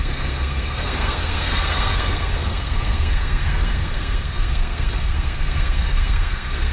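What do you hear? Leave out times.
Ride noise on a Honda SH150i scooter.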